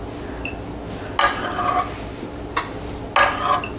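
Metal spoon clinking against a glass baking dish while spooning liquid over fish: two clear clinks, each with a short ring, about two seconds apart, and a fainter tick between them.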